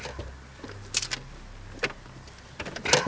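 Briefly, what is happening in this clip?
Scattered knocks, clicks and rustles of a man handling the rear of a car, heard from inside the cabin over a low steady rumble.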